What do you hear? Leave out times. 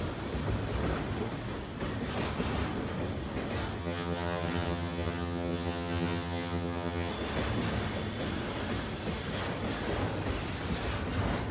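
Freight train passing.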